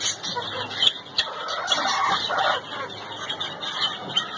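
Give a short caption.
Chickens clucking and squawking, with a busy stream of high chirps throughout.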